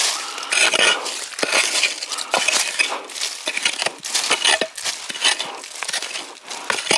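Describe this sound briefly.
Small hand pick digging into stony soil at the foot of a boulder.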